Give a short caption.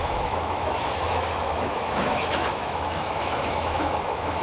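Freight train of container wagons rolling past at close range, its wheels clacking over the rail joints in a steady, unbroken run.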